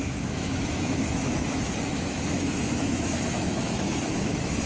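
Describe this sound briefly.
Florida East Coast Railway freight train's autorack cars rolling past at steady speed: continuous wheel-on-rail rumble and clatter, even in level throughout.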